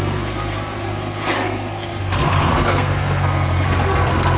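Diesel engine of heavy earthmoving machinery running steadily; it eases off slightly, then picks up louder a little over two seconds in, with occasional knocks and clatter.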